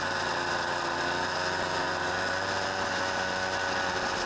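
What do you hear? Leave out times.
Honda Odyssey FL350R buggy's single-cylinder four-stroke engine running loud under varying throttle while driven across snow.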